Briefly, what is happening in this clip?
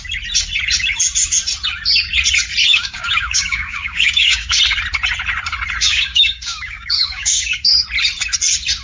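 A pair of budgerigars chattering to each other in a dense, continuous stream of rapid chirps, squawks and clicks.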